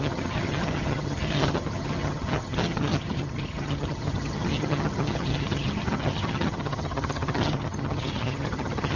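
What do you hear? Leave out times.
A Mil Mi-8/Mi-17-family transport helicopter hovering close overhead with a load slung beneath it: loud, continuous rotor and engine noise that pulses unevenly.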